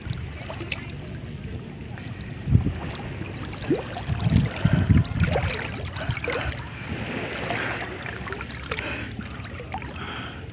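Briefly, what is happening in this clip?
Shallow seawater splashing and lapping irregularly as a person wades and a small dog paddles, with low gusts of wind buffeting the microphone now and then.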